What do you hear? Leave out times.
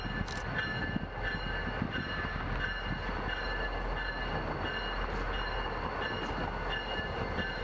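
Freight train cars rolling past on the rails, with a dense rumble and rapid wheel clicks.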